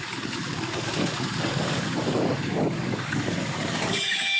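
Riding noise on a Suzuki GS150R motorcycle: its single-cylinder engine running under wind buffeting the microphone. Near the end a brief steady high-pitched tone sounds as the rumble drops.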